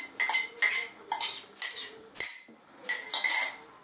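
A metal spoon clinking repeatedly against glass and ceramic dishes as steeped raisins are scraped into a mixing bowl: about nine short, ringing clinks at an irregular pace.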